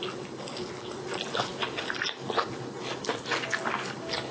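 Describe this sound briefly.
Close-miked wet mouth sounds of someone eating spicy ramen noodles, chewing and smacking in a dense run of small wet clicks.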